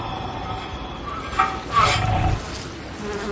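Low, steady buzzing like a flying insect, with a short louder sound about one and a half seconds in.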